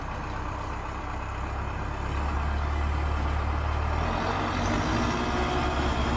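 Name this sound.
engine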